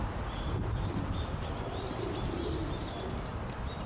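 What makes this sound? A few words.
pouring liquid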